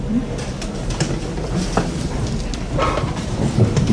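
Rustling of book pages being leafed through and a handheld microphone being handled, with a few soft clicks and knocks from the handling.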